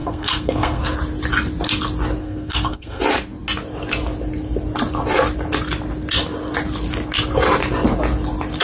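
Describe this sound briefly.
Close-up eating sounds of fried fish and crab eaten by hand: irregular crunching, chewing and small cracking clicks.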